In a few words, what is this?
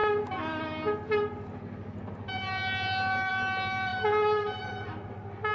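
train horn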